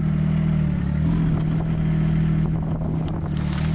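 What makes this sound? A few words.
mini excavator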